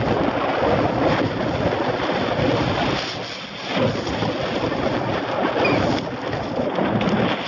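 Helmet-camera sound of a Trek downhill mountain bike descending a dry dirt track at speed: wind buffeting the microphone over the rumble and crackle of tyres on loose dirt and stones, with knocks and rattles from the bike over bumps and a heavier knock about three and a half seconds in.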